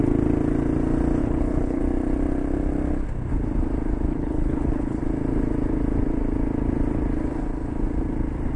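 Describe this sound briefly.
Honda Cross Cub 110's single-cylinder engine running under way.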